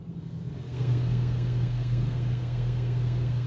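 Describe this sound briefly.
Touchless automatic car wash spraying the car with high-pressure water jets, heard from inside the cabin: a steady hiss of spray over a loud, steady low machine hum.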